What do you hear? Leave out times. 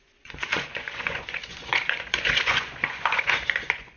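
Raw cut potato fries being stirred and tossed with a slotted spoon in a plastic bowl: a dense rustling scrape of the wet potato sticks against each other and the bowl.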